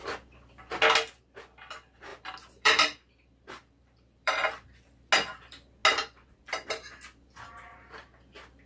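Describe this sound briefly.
A metal spoon and chopsticks clinking and scraping against ceramic plates in irregular sharp strikes.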